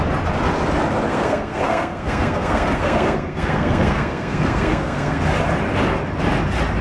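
Freight train pulling away: covered hopper wagons rolling past, their wheels rumbling and clattering steadily on the rails.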